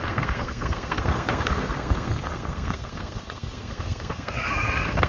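Motorboat running at speed: a steady low engine drone under the rush of water and heavy wind buffeting the microphone.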